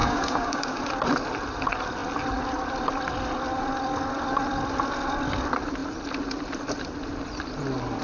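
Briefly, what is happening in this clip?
Electric-assist bicycle motor whining steadily under load on a climb, its pitch wavering a little. Tyre hum and occasional light knocks from the bike run under it.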